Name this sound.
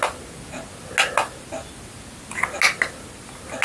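remote control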